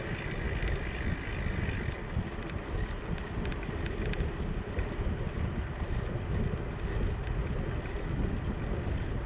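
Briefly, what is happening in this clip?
Bicycle riding over a concrete deck with wind buffeting the microphone: a steady low rumble of wind and rolling tyres.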